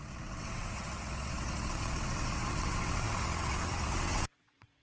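Engine of a GMC medium-duty truck running as the truck pulls slowly past, growing louder over the first few seconds. The sound cuts off suddenly near the end.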